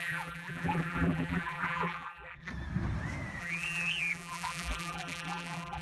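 Rushing and splashing water with people shrieking and yelling over it, including one long rising-and-falling shriek about two-thirds of the way through.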